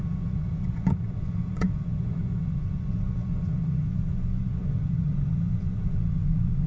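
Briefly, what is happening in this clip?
The twin piston engines of a 1976 Aero Commander 500S Shrike Commander, Lycoming IO-540 six-cylinders, running at low power as a steady low drone heard from inside the cockpit during the taxi.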